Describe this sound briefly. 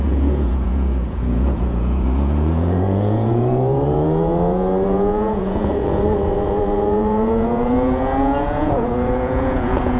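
Yamaha R6's inline-four engine pulling away from a low idle and accelerating through the gears.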